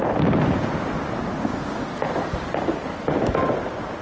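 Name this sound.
fireworks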